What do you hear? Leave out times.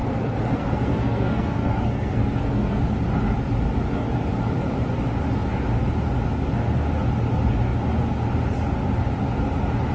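CTrain light-rail car running, heard from inside the passenger cabin: a steady rumble of wheels and motors.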